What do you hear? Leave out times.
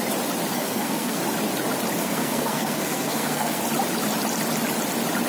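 Small river current flowing and splashing lightly around a half-submerged snag: a steady, soft rush of water.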